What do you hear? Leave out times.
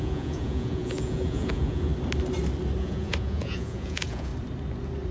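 Double-stack intermodal freight train rolling past a grade crossing, a steady low rumble heard from inside a stopped minivan's cabin.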